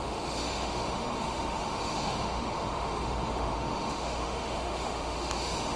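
Airbrush spraying black paint at low air pressure, about 6 psi: a steady hiss of air that swells louder a few times as the trigger is pulled back harder.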